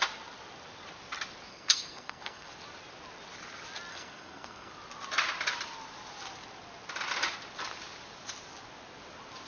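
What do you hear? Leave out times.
Scattered sharp clicks and clinks, about nine of them at uneven spacing.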